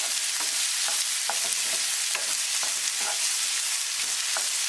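Diced red onion sizzling in hot oil in a frying pan, stirred with a wooden spatula that scrapes across the pan in short strokes at irregular intervals.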